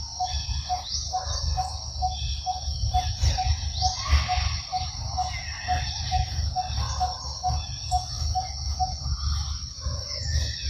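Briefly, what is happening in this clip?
Outdoor forest ambience: scattered bird chirps over a steady high-pitched drone.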